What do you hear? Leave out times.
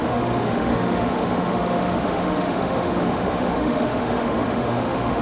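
Interior running noise of an Izuhakone Railway 1300 series electric train car in motion, a steady rumble of wheels on rail under strong air conditioning.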